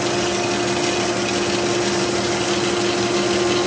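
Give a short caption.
Shop-built wooden 12-inch band saw running with a steady hum and hiss.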